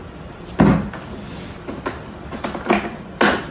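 Hard plastic carrying case of a cordless impact driver set being handled: one loud knock about half a second in, then a few sharper clicks near the end.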